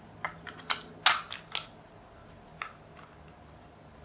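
Light plastic clicks and taps as a GoPro-style tripod mount adapter and its thumbscrew are fitted to a clear plastic action-camera waterproof case: a quick run of clicks in the first two seconds, then one more a second later.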